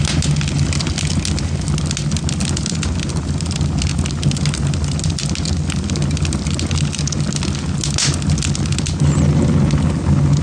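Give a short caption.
Wood fire in a fireplace crackling.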